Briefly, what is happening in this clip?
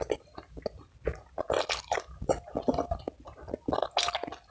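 Close-miked chewing of a mouthful of food, with many short, crisp crunches and wet mouth clicks.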